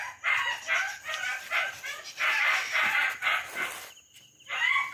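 Domestic chickens clucking in a quick run of short calls, about two to three a second, pausing briefly about three and a half seconds in.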